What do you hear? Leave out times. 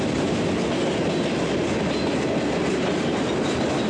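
Freight cars rolling past close by: a steady rumble of steel wheels on the rails with a clickety-clack over the rail joints.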